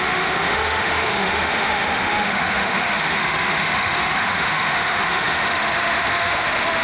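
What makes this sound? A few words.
truck engine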